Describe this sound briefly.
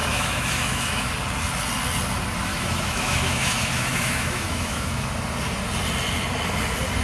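Twin-turboprop airliner's engines running steadily on the ground, a constant low hum under a broad rushing noise.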